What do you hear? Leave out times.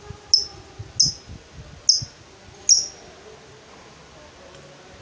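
Fischer's lovebird giving a few short, evenly spaced chirps.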